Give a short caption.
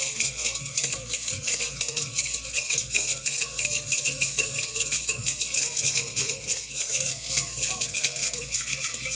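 Wire whisk beating liquid in a stainless steel mixing bowl: a fast, continuous scratchy swish and rattle of the wires against the metal.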